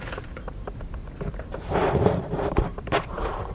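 Rustling and a few soft clicks and knocks of handling close to the microphone, with louder rustling near the end.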